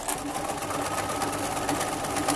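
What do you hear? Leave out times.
Electric sewing machine fitted with a zipper foot, running steadily as it stitches a seam along a zipper's teeth through layered fabric.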